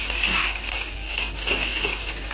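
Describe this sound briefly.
Dogue de Bordeaux puppies eating at a metal dish of dry kibble on newspaper: scattered small clicks and crackles and rustling of paper as they feed and shuffle about.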